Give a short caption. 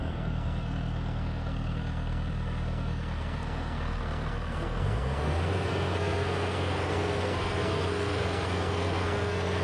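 Bobcat Toolcat 5610 utility work machine's diesel engine running at low speed.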